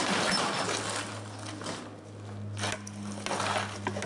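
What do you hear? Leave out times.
Short bursts and single shots from an electric airsoft rifle, mixed with the clatter of gear, over a low steady hum.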